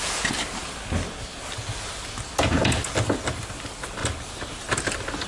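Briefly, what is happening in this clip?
Ratchet wrench with a 10 mm socket clicking as the outside mirror's mounting bolts are unscrewed.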